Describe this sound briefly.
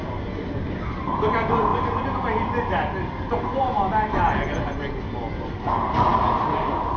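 Racquetball rally in an enclosed court.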